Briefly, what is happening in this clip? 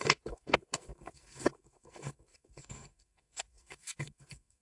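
Pencil scratching along a ruler on a planner page, among small clicks and taps of the ruler and pencil on the paper and desk.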